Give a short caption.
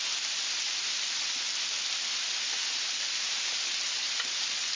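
Heavy hail falling steadily, a dense hiss of hailstones striking the ground, steps and pavement.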